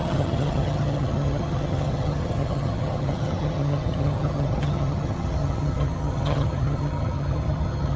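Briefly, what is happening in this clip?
Heavy diesel engines of logging machines, a 648E skidder and a Deere knuckleboom log loader, running loud and steady.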